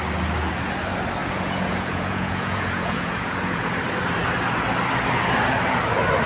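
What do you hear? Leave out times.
Steady road traffic noise from passing cars.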